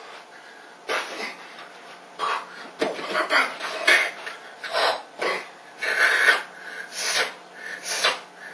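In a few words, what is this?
mouth sounds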